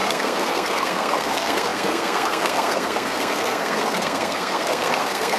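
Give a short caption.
Steady, even rushing noise that does not change, with no distinct calls, hoofbeats or knocks standing out.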